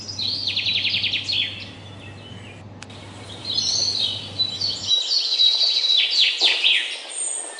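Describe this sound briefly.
Small birds calling in bouts of rapid chattering trills, three main bouts.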